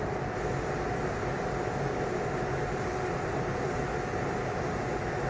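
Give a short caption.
Steady mechanical hum and hiss with a faint constant whine in it, unchanging throughout.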